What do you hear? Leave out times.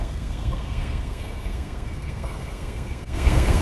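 Channel catfish "talking" while held out of the water.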